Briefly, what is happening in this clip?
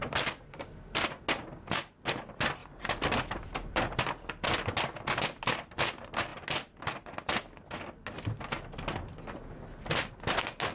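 Cat clawing and batting at a sheet of paper held over it during rough play.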